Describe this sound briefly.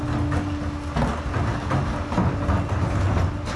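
CCC garbage truck with a PakMor rear-loader body.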